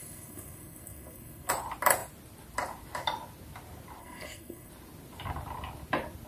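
Light plastic clicks and taps as tiny toy medicine bottles are set down on a small plastic dollhouse shelf. The two sharpest clicks come close together a little over a second in, followed by scattered lighter ticks.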